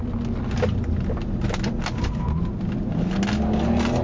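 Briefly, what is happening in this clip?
Toyota Aristo V300's twin-turbo 2JZ-GTE straight-six driven hard in a sprint, its note climbing several times as the car accelerates and dropping between climbs, over a constant low rumble. Frequent short sharp clicks and crackles throughout.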